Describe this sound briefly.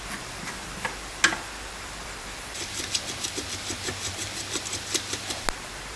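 Screwdriver working a small screw in the metal strap terminal on an old electric cooker's perforated heating plate: a few light taps and scrapes.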